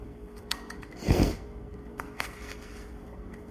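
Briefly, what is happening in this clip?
Kitchen items being handled while measuring out chia seeds.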